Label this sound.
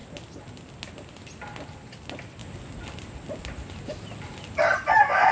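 chicken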